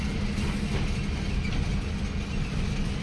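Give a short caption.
Sleeper coach's engine and tyre noise heard from inside the driver's cabin while driving at speed: a steady, loud drone with a low hum.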